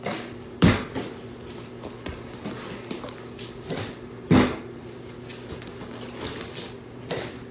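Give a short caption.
Plastic drink bottle being flipped and knocking onto a hardwood floor.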